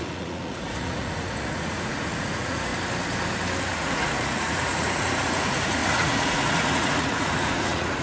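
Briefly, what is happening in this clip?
Railway track maintenance machine running and moving slowly past along the track: a dense, steady mechanical noise over a low engine hum.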